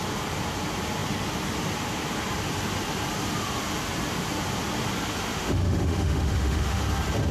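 The HSBC Rain Vortex indoor waterfall gives a steady rush of falling water. About five and a half seconds in, a louder low rumble joins it.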